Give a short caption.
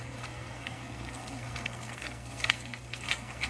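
Russian dwarf hamster chewing food from its bowl.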